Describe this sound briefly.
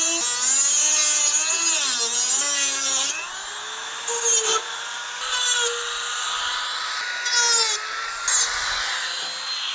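Dremel rotary tool cutting down the metal locking pin of a swivel seat adapter. A high motor whine sags in pitch as the tool bites.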